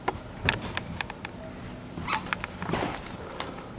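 Handling noise from a handheld camera being carried and turned: a scattered series of light clicks and rustles, some in quick little clusters.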